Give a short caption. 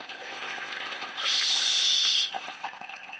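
A diver breathing through an open-circuit scuba regulator underwater.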